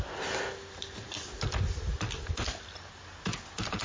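Calculator keys being pressed to work out a sum: a run of short clicking taps in two quick bunches, the second near the end.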